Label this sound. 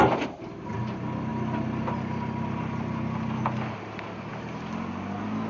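car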